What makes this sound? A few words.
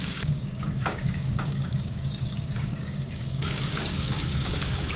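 deep frying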